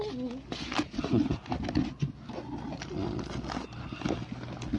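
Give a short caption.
Bubble wrap and a cardboard box crinkling and rustling as a wrapped parcel is handled.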